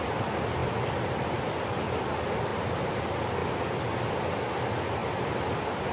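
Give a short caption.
Heavy rain pouring down steadily, a dense, even hiss.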